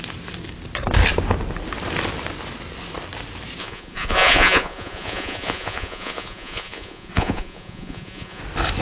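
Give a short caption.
Fresh blocks of BSN and MagKing gym chalk (magnesium carbonate) crushed and crumbled by hand into loose powder: a steady run of soft crunching and crackling.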